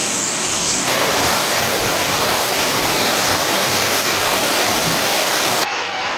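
Rushing floodwater: a river in spate and water pouring over an overflowing check dam, a steady rush of water. It changes abruptly about half a second in and again near the end, where it drops to a softer flow, as in floodwater running down a street.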